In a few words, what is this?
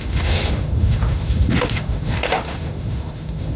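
goat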